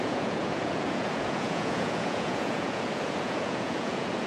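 Steady wash of ocean surf breaking along the beach, an even rushing noise with no distinct events.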